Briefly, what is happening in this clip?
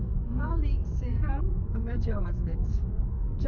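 A woman talking inside a moving car, over a steady low rumble of road and tyre noise in the cabin.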